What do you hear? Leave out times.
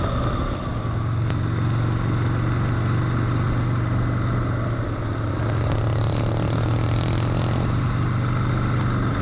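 Harley-Davidson Sportster's V-twin engine running steadily at road speed.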